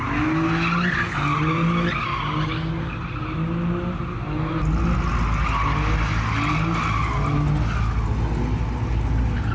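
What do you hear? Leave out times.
Cars drifting and doing burnouts: tyres screeching in waves while engines rev hard in short, repeated rising pulses over a steady low rumble.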